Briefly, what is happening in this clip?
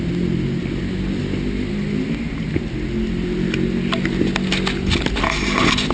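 A steady low hum, with scattered footsteps on stone steps and paving.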